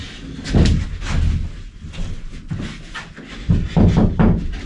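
Irregular thumps and knocks of plywood sheets being handled and set against a plywood bus subfloor. One loud thump comes about a second in, and a cluster of heavier knocks near the end.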